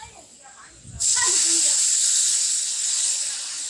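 Wet masala paste poured into hot oil in a kadai of frying potatoes: a sudden loud sizzle about a second in that slowly fades.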